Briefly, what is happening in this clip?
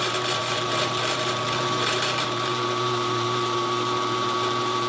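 Old benchtop mill-drill running steadily, its cutter taking a roughing pass across the metal frame of a tube bender as the table feeds: a steady motor whine with the noise of the cut.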